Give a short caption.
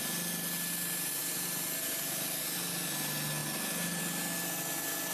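Trapezoidal-thread spindle-making machine running steadily as its cardan-shaft-driven rolls turn the steel screw blank: an even hiss with a few faint steady whines and a low, wavering hum.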